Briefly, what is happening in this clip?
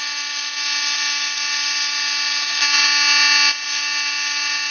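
CNC plasma cutting table cutting steel plate.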